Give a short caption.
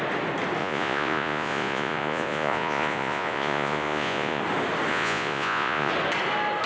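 Ice hockey arena during play: a steady wash of indistinct spectators' chatter echoing in the rink, with thuds from the game now and then.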